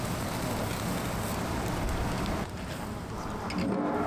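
Shellfish sizzling and crackling on a grill: a steady hiss flecked with small pops.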